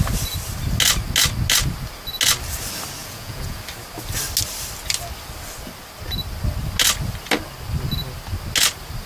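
Camera shutters clicking irregularly: about ten sharp single clicks, some in quick runs of two or three, over a low rumble.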